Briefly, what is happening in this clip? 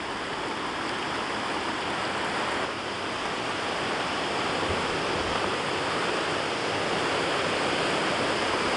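Creek water rushing over rocks, with a small waterfall pouring out of a rock face into the stream.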